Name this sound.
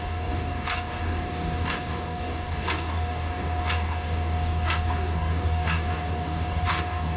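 wall clock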